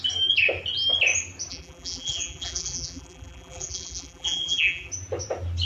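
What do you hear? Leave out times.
A prenjak calls continuously.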